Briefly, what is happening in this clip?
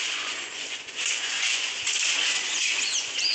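Goat tearing and chewing jackfruit leaves: about five sharp, crisp snaps of leaves pulled from the bunch, over a steady high hiss.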